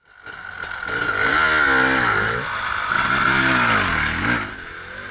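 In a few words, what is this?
motorcycle engine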